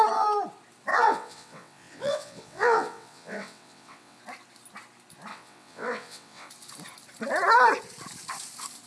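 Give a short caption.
Dog play-barking while chasing.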